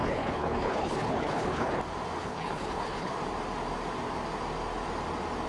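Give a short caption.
Class 158 diesel multiple unit idling at the platform: the steady low hum of its underfloor diesel engines under a general noisy haze.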